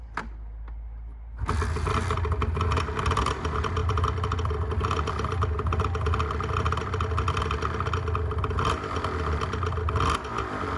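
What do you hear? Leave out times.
Honda NS400R's two-stroke V3 engine being kick-started.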